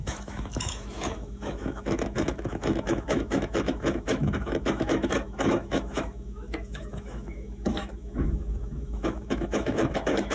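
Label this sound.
scratching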